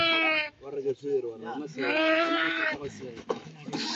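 Goat bleating as it is held down: two long calls, one at the very start and one about two seconds later, each lasting under a second.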